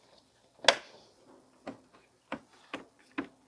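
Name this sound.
plastic clips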